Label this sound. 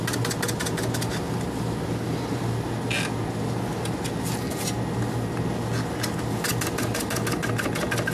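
magnetic stirrer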